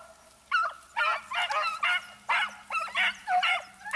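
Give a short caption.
A pack of beagles in full cry.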